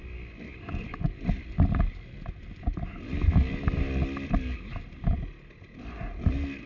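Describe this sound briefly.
KTM 300 two-stroke dirt bike engine revving up and down repeatedly while ridden over a rough trail, with frequent knocks and clatter from the bike hitting roots and ruts.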